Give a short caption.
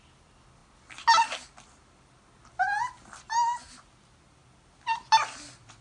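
Chihuahua whining and yipping in excitement at the word 'walk'.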